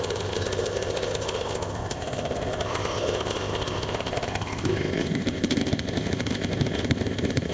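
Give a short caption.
Gasoline chainsaw engine running.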